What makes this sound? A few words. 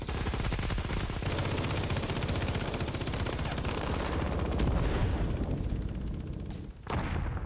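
gunfire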